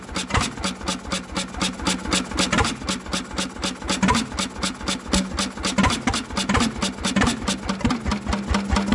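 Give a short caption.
Single-cylinder Lister B series stationary engine catching on petrol with part choke, firing in a steady beat of exhaust pulses that starts slow and quickens as it comes up to speed and settles into running.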